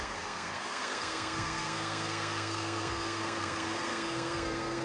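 ATV (four-wheeler) engine running under load while towing a snow tube, its pitch shifting up and down, with wind on the microphone.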